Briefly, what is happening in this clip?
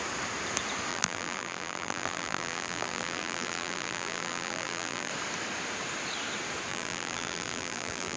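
Steady rushing of a nearby stream, an even noise with a few faint short clicks.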